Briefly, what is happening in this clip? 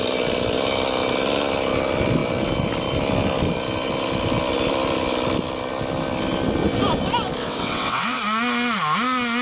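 Chainsaw running continuously while cutting into the trunk of a dead tree, its pitch wavering as the chain bites.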